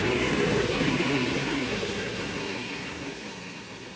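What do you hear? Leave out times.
Ocean surf breaking on a sandy beach.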